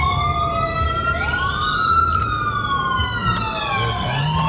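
Wailing emergency siren, its pitch sliding slowly up and down, with two wails overlapping out of step. Low car road noise runs underneath.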